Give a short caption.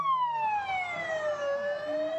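Fire engine sirens wailing, rising and falling slowly.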